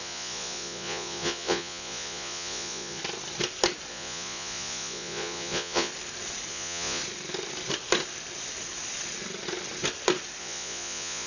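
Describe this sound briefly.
Lego Technic jumping machine: a small electric motor whirring steadily through plastic gears.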